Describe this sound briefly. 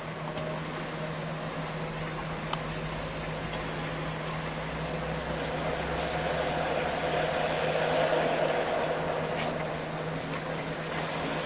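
Lindbergh 35K electric aircraft tow tractor moving a nose-wheel-cradled airplane.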